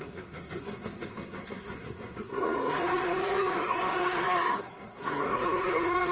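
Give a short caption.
Steam locomotive whistle sounding several tones at once, blown long, long, short, long: the grade-crossing signal.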